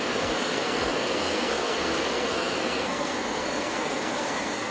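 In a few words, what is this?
gas stove burner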